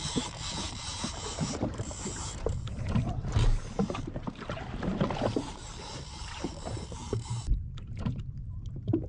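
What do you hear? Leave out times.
Water sloshing and splashing against the hull of a jet ski, with scattered knocks and clicks and stretches of hissing spray.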